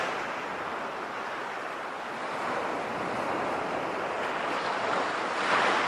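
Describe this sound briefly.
Recorded sea waves.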